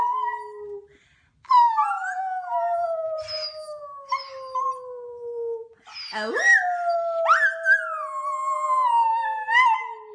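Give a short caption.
A Boston Terrier–Boxer mix dog howling. It gives a few long howls that slide down in pitch.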